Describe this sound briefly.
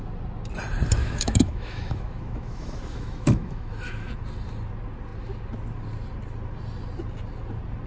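Rubber pad being worked off a Nissan 240SX's brake pedal by hand.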